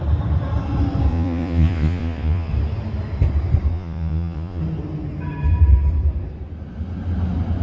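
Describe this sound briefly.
Trams running on street track.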